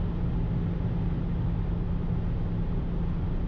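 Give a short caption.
A 2006 Renault Grand Espace's 2.0-litre turbocharged inline-four petrol engine drones steadily as the car drives at a constant speed, over tyre and wind noise.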